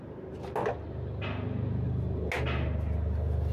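Bottles knocking together as an upturned bottle is set and balanced on top of another: a sharp double click about a second in and a single sharper click past the middle, over a steady low hum. Soft breathy puffs come between them, the loudest near the end.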